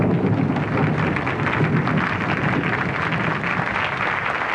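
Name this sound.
applause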